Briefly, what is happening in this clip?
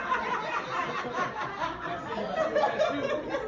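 A small group of people laughing and chattering, several voices overlapping.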